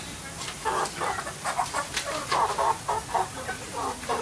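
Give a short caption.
Chickens clucking in a string of short, irregular calls.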